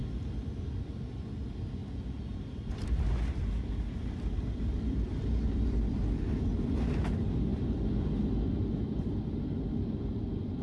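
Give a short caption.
Boeing 737-800 cabin noise heard from the front row: a steady rumble and hiss of airflow and engines.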